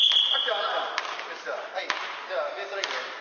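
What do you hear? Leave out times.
A basketball bouncing on a wooden gym floor during a game, with repeated sharp bounces, under players' voices calling out through most of it.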